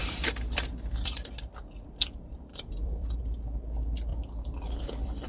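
A person chewing a chicken nugget, with irregular crunching clicks.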